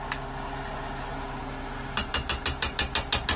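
Gas range's spark igniter clicking rapidly, about ten even clicks in a second and a half, as the burner knob is turned. A single sharp click comes earlier.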